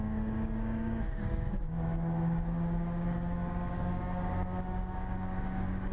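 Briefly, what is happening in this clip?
Mazda RX-7 (FC3S) 13B twin-rotor rotary engine heard from inside the cabin on track, its pitch climbing under acceleration and falling off between.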